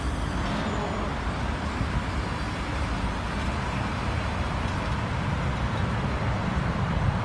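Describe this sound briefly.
EP3D electric multiple unit pulling out of the platform and rolling past: a steady low rumble of wheels on the rails as it gathers speed.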